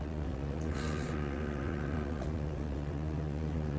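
Steady low machine hum, with a short hissing scrape about a second in and a faint click a little over two seconds in.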